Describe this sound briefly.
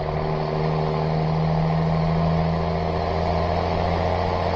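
Tractor engine running steadily.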